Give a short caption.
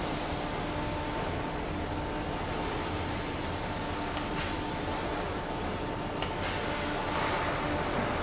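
Pneumatic strapping tool tensioning a strap around a coil of slit steel strip.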